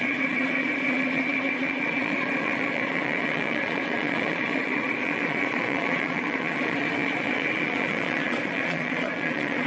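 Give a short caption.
Vertical powder mixer running steadily as it blends powdered ginger and honey: a constant motor hum with a higher whine above it.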